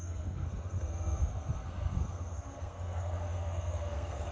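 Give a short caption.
Thai State Railway diesel-hauled local passenger train passing.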